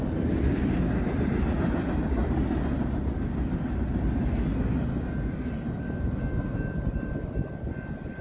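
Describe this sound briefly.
A freight train's cars rolling past at a grade crossing, the wheels clacking over the rail joints.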